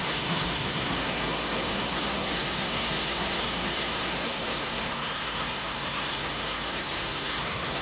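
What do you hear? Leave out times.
Timberking B-20 portable band sawmill's engine running steadily.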